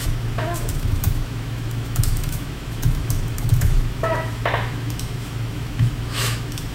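Typing on a computer keyboard and mouse clicks: scattered sharp clicks over a low steady hum.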